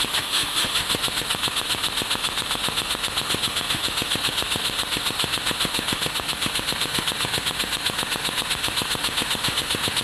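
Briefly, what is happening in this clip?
LEGO vacuum engine with a 6x6 round cylinder in a flathead layout, running on suction from a vacuum cleaner hose: steady rhythmic clicking of the plastic mechanism over the vacuum's constant whine. It runs very slowly because the holes in the sides of the 4x4 macaroni bricks leak air from the cylinder.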